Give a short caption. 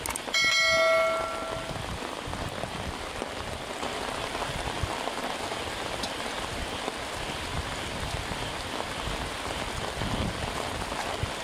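Steady rain hissing on wet ground and water, with a few short knocks.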